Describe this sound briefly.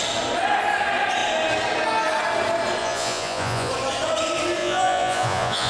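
Basketball being played on a hardwood gym floor: short, high sneaker squeaks come again and again, and the ball bounces, all echoing in the hall.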